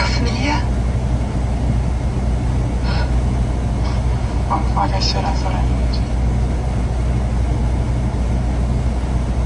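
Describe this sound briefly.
Steady low rumble of an idling vehicle engine.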